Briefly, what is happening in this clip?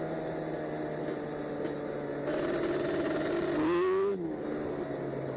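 Yamaha Banshee's twin-cylinder two-stroke engine running hard under the rider, revving up and dropping back over and over with throttle changes and gear shifts.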